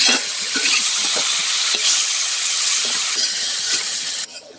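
Cauliflower florets sizzling in hot mustard oil in a metal kadai as they are lifted out with a long metal ladle, with a few sharp clinks of the ladle against the pan. The sizzle cuts off suddenly near the end.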